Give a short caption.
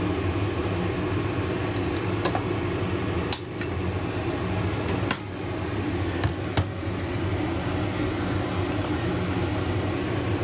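A steady low hum, with a handful of sharp clinks and knocks from a porcelain bowl and containers being handled on a countertop.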